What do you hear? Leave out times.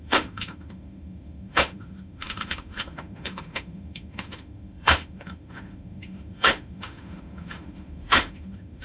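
Thin plastic candy mold clicking as it is flexed and pressed to free a stuck jelly candy.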